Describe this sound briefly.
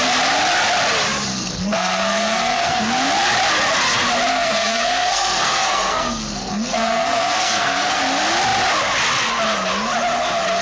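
Drift car doing donuts: tyres squealing steadily while the engine revs rise and fall over and over.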